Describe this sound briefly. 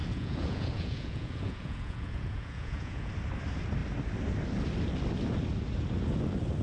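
Wind rushing over the microphone of a pole-mounted GoPro as a skier runs downhill, mixed with the hiss of skis on packed snow.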